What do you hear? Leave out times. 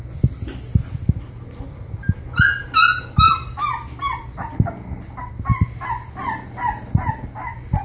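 Three-week-old bulldog puppies whimpering, with a long run of short yelps that each fall in pitch.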